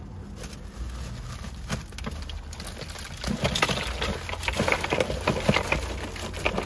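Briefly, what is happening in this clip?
A plastic bag of ice crinkling and rustling as it is handled and set down, with scattered clicks and knocks.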